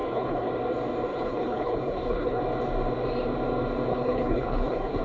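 Indoor skydiving vertical wind tunnel running: a loud, steady rush of air through the flight chamber with a constant fan hum.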